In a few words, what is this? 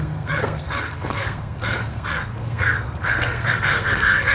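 raven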